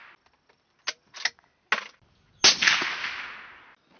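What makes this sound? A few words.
rifle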